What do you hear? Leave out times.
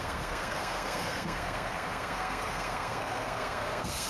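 The 5-litre carbureted V8 of a 1981 Ford F100 idling steadily, just after its first start in a long time.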